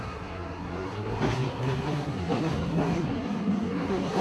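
An old electric tram running on its rails, heard from inside the car: a steady low rumble and hum, with a few clicks from the wheels on the track.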